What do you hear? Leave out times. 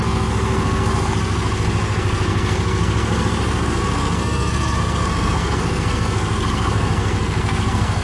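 Engine of a small vintage tractor running steadily at a constant speed while the tractor sits bogged in deep mud.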